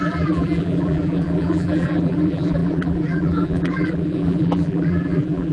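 Steady hum of an Airbus A310-300's engines and airframe at taxi after landing, heard inside the passenger cabin, with short bursts of passenger voices over it several times.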